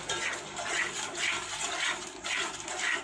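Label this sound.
spoon stirring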